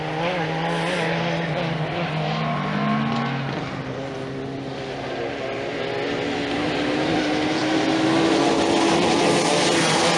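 Historic rally car's engine approaching on a gravel special stage, rising and falling in pitch as it is driven hard through the gears, growing steadily louder until the car arrives near the end.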